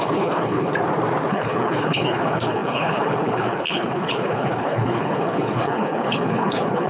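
Close-up eating sounds from chewing mutton paya, the gelatinous goat-trotter curry, by hand: a scatter of short wet mouth clicks and smacks over a steady low hiss.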